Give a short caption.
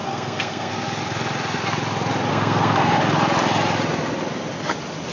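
A motor vehicle passing by.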